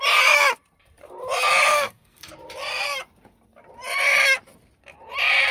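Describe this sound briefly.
Rooster held upside down by its legs, squawking in distress.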